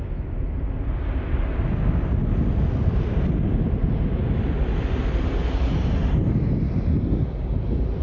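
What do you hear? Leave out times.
Embraer KC-390's twin turbofan engines at takeoff power, a steady jet noise that slowly fades as the aircraft climbs away, heavily buffeted by wind on the microphone.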